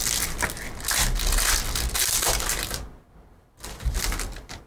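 Foil trading-card pack being torn open and crinkled: a crackling rustle for about three seconds, a short pause, then a little more crinkling of the wrapper.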